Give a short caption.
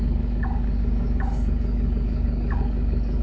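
Car engine idling steadily.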